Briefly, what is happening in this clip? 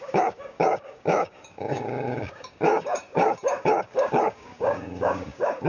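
Tibetan Mastiff barking repeatedly in quick runs of barks.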